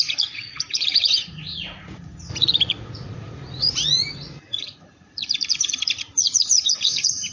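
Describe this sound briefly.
Domestic canary singing in the fast, rippling 'ngeriwik' chatter.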